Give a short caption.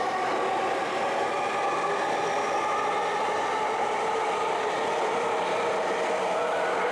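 JR East E231-series Yamanote Line electric train pulling away from a station platform.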